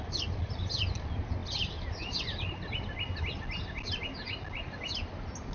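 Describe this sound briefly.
Small birds chirping repeatedly in quick short notes.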